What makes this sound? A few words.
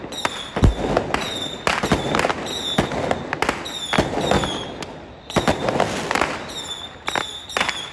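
firecrackers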